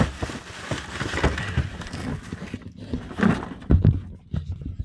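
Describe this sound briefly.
Cardboard box being opened and an air fryer unpacked.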